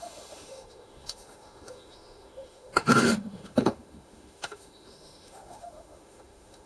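Metal ruler being laid against a steel block on a workbench: a short clatter about three seconds in, a sharp click just after, and a lighter tap about a second later.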